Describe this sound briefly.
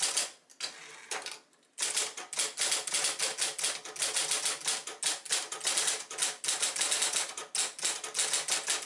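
1971 Royal Apollo electric typewriter, a lightly motorized machine, being typed on quickly: a dense run of sharp key and typebar strikes, broken by a few short pauses.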